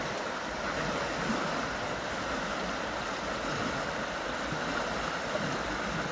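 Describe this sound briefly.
Steady rushing of a fast-flowing river, water rippling past fallen logs.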